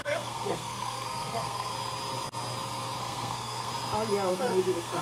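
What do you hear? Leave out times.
A small handheld rotary tool with a thin cutting disc cutting through the wall of a copper box: a steady high-speed whine whose pitch shifts as the disc bites.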